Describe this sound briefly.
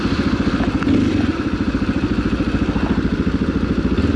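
A Mondial RX3i Evo's 250 cc single-cylinder engine idling steadily with the motorcycle standing still.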